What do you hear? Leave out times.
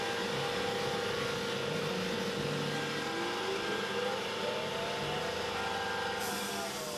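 CNC vertical milling machine cutting an aluminium block under flood coolant: a steady spindle tone over the hiss of coolant spray.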